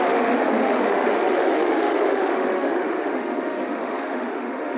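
Metro train running through the station, a loud rushing rumble that fades steadily over the second half.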